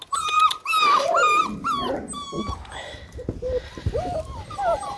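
Six-week-old Alaskan malamute puppies whining: a run of short, high whimpers close together in the first couple of seconds, then softer rising whines.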